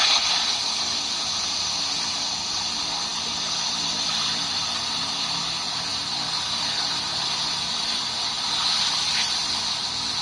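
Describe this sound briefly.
Sea surf breaking and washing up on a rocky shore.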